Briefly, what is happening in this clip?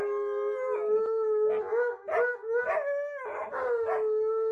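A Siberian husky and an Alaskan Malamute howling together: long, held howls with their voices overlapping, broken by short pauses between howls.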